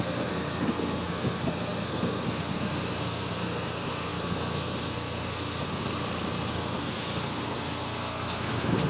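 Steady engine rumble mixed with a broad hiss, a little louder with a few faint clicks near the end.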